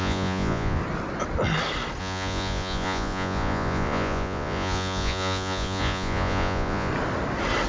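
Shimano Twin Power 14000 spinning reel being cranked under the load of a hooked fish, over a steady noise of wind and sea. One short falling sound about one and a half seconds in is the loudest moment.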